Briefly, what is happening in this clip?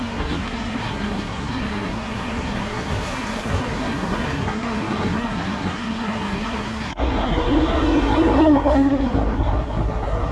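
An electric locomotive and its express coaches passing close on the adjacent track: a steady rumble of wheels on rail with a held motor hum.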